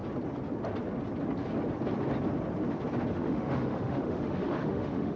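Steam-hauled train running at speed behind Midland Compound 4-4-0 No. 1000: a steady rumble with wheels clicking over the rail joints.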